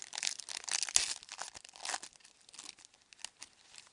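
Wrapper of a hockey trading card pack crinkling and tearing as it is opened by hand. The crackling is busiest in the first two seconds, with a sharp crackle about a second in, then thins out.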